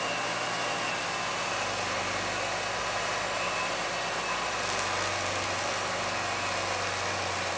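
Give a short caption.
Stick (arc) welding.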